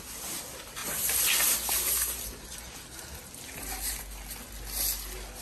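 Boer goat feeding on fresh grass: dry and green grass stems rustling and tearing as it pulls at them, with chewing. The rustling comes in irregular bursts, loudest about one and a half seconds in and again near five seconds.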